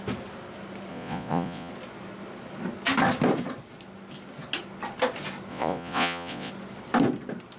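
Scattered knocks and clatters of a plumber handling tools and materials while working overhead, with a cluster of loud bangs about three seconds in and another sharp bang about seven seconds in.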